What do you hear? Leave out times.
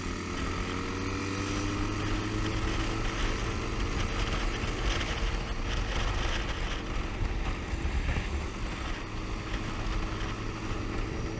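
Motorcycle engine running at highway cruising speed under wind and road rush.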